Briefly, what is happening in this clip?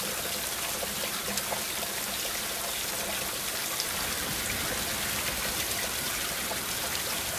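Heavy rain falling steadily through an open window: a dense, even hiss of rain with scattered sharp ticks of individual drops.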